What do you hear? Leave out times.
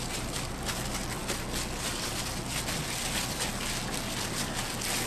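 Waffle-making kitchen sounds: a dense run of small clicks and crackles over a steady low hum of kitchen equipment.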